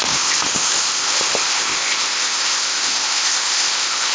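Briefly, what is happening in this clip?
Spinning reel being wound in while playing a fish on a bent rod.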